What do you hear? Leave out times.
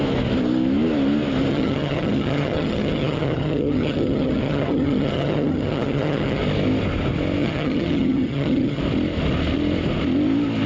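KTM 350 EXC-F dirt bike's single-cylinder four-stroke engine being ridden hard around a motocross track, its revs rising and falling again and again with throttle and gear changes, recorded close up on board the bike.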